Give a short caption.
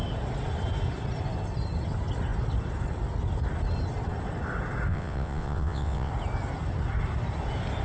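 Steady wind rumble on the microphone.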